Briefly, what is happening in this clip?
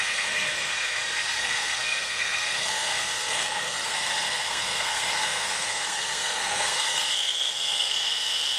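Brazing torch flame hissing steadily while it heats copper refrigerant pipe joints for brazing.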